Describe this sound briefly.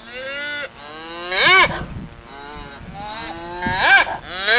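Cattle mooing: several separate calls from the herd.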